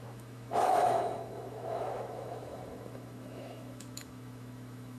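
A man's heavy exhale into a close desk microphone about half a second in, fading into faint breathing, with a couple of soft clicks a few seconds later.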